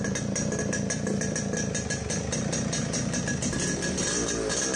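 1990 Yamaha RX100's air-cooled two-stroke single-cylinder engine, fitted with a flute-type silencer, idling with an even, rapid beat just after its first start of the day.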